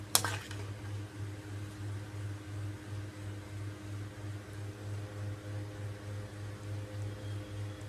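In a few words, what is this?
cooking pan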